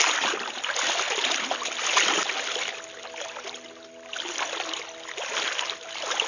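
Murky floodwater sloshing and splashing around a person's legs as he wades deep through it, in uneven surges with each step.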